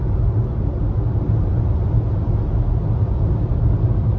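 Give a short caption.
Steady low road rumble heard inside a car driving at motorway speed on a rain-soaked road, tyres running on wet tarmac.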